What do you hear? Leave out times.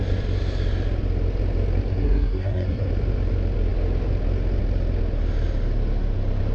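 Kawasaki ZRX1200S motorcycle's inline-four engine running at steady, low revs while riding, with wind and road noise on the microphone.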